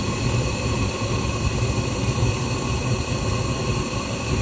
Sound effects > Natural elements and explosions
FIREGas-Samsung Galaxy Smartphone Stove, Burn, Looped Nicholas Judy TDC
A gas stove burning. Looped.
loop, gas, Phone-recording, burn, stove